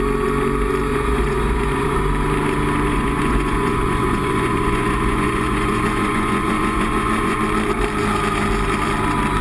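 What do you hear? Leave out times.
Datsun 260Z race car's straight-six engine running hard, heard from inside the cabin.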